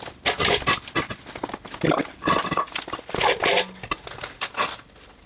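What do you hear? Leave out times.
A well pressure tank scraping across a concrete floor as it is slid over.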